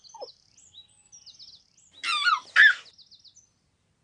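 Birds chirping in quick, repeated high notes, with one louder, brief, high gliding squeal a little past the middle.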